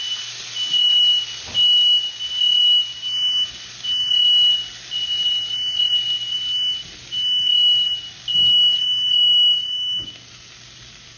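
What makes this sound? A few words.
smoke alarm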